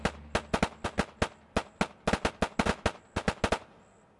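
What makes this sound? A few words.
gunshots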